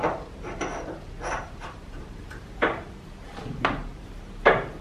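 A steel nut being tried onto a lathe's threaded spindle nose: a handful of sharp metal clinks and knocks at uneven intervals, the loudest near the end. The nut's 3 mm-pitch thread does not match the spindle's M45x3.5 thread, so it will not screw on.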